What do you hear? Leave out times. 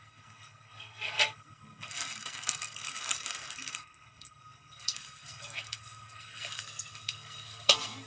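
Kitchen cooking sounds.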